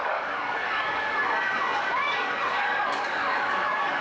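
A siren-like wail that falls in pitch over and over, about twice a second, with voices beneath it.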